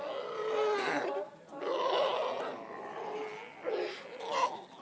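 Seal calling close up: two long calls in the first three seconds, the first with a clear pitch and the second rough and hoarse, then two short calls near the end.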